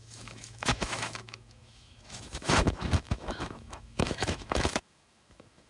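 Handling noise from a hand-held phone being moved about: several knocks and rubbing over a low hum, cutting off suddenly about four and a half seconds in.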